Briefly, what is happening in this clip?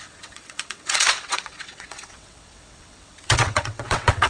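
Hard plastic clicks and knocks from a Nerf Longstrike blaster being handled as its barrel extension is detached.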